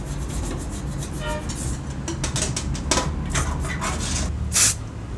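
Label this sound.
bench grinder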